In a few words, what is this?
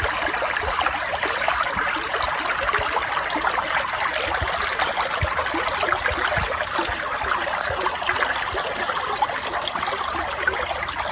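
creek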